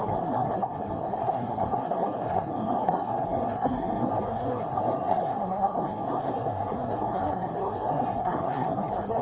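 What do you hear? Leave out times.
Steady underwater ambience of a swimming pool picked up by a submerged camera: an even rushing noise with small crackles throughout.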